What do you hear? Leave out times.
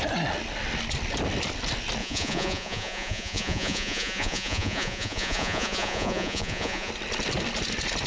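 Mountain bike rolling fast down a rocky, rooty dirt singletrack: tyres crunching over dirt and stones while the bike's frame and chain rattle with a constant stream of knocks.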